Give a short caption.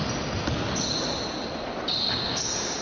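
Basketball bouncing on a gym floor during play.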